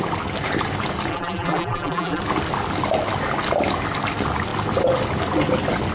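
Aloo gosht curry bubbling in a pot on the stove: a steady hiss with scattered bubble pops, the loudest about three and five seconds in.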